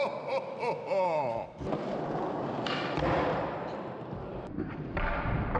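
Skateboard wheels rolling on a smooth concrete floor during a trick attempt, with a sharp clack of the board about three seconds in and a heavy thud a little after five seconds.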